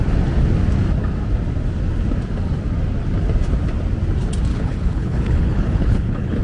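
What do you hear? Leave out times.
Heavy typhoon rain with wind: a steady low rumble of wind and a hiss of rain.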